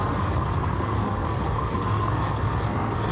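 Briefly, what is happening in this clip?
A motor vehicle's engine running on the move, with steady road and wind noise.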